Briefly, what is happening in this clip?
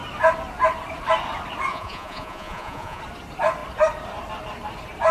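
A goose honking in loud, short calls.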